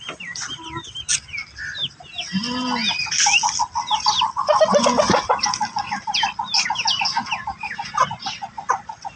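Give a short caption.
Farmyard chickens clucking, with scattered high chirps.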